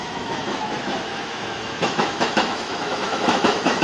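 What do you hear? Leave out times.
A New York City Subway Q train of R160 cars pulls into the station and brakes to a stop. Its wheels clatter along the rails and the traction motors whine, falling in pitch as it slows.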